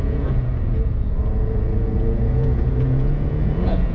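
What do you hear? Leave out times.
Pontiac Solstice GXP's turbocharged 2.0-litre four-cylinder engine, heard from inside the cabin, pulling through the gears of its manual gearbox.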